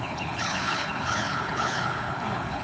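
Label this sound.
crow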